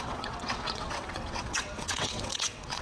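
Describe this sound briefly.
Close-up eating sounds of whole shell-on shrimp being bitten and chewed, with many sharp crackling crunches as the shells break.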